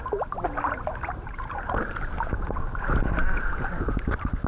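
Swimming-pool water splashing and lapping as people move through it, with a run of small slaps and drips in the second half.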